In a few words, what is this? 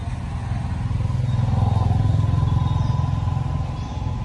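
vehicle engine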